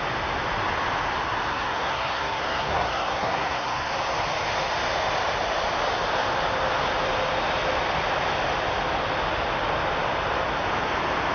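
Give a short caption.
Airliner jet engines running.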